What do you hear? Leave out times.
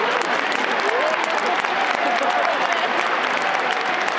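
Stadium crowd applauding steadily, a dense patter of many hands clapping with voices mixed in.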